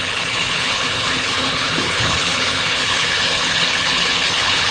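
Baingan bharta (mashed eggplant masala) sizzling steadily in an aluminium pot over a gas burner.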